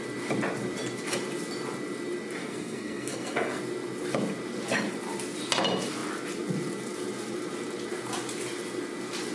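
Kitchen knife scraping and knocking against a plastic cutting board as it works over a raw skate, in short irregular strokes. A steady low hum runs underneath.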